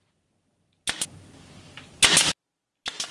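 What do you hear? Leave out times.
Nail gun driving fasteners through a trim rail into Homasote fibreboard.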